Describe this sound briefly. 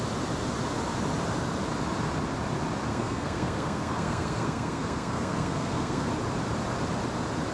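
Steady rushing of river water, an even, loud noise with no breaks or changes.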